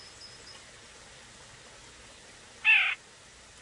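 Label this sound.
nuthatch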